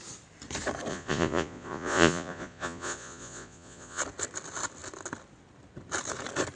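Irregular close-up scraping, rustling and clicking of handling noise, in bursts that are loudest in the first few seconds and then come more sparsely.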